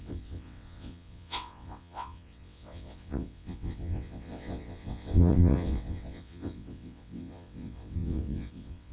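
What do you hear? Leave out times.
Pastel pencil scratching across textured paper in short, irregular strokes. There are a few louder knocks and clicks from handling.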